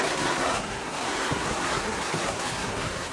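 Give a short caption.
Wind buffeting the microphone over the rush and splash of choppy water along a sailing yacht's hull as it moves under way.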